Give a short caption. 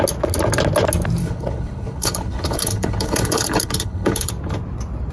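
Ratchet wrench clicking in short, irregular runs, with light metal clinks from the socket and tool handling, as screws are tightened down on a plastic mower-deck pulley cover.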